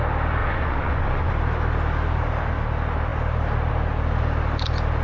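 Steady outdoor rumble, a deep low-pitched noise like wind on the microphone mixed with distant traffic, with two quick sharp clicks about four and a half seconds in.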